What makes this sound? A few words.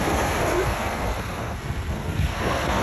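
waves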